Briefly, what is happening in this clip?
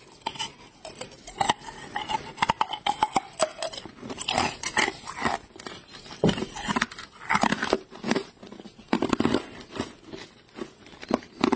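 Hard clear ice cubes being bitten and crunched between the teeth: a dense, irregular run of sharp cracks and crunches.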